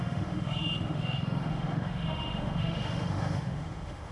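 Engine of a moving road vehicle running steadily at cruising speed, with a series of five short high-pitched beeps in the first three seconds.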